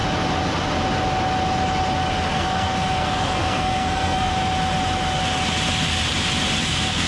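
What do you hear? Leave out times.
Gleaner S97 combine running steadily while harvesting corn: a continuous machinery drone with a low rumble and a steady whine.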